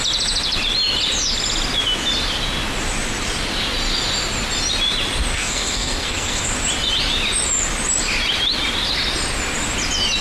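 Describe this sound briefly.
Many small birds chirping and twittering, with overlapping high, quick calls and trills.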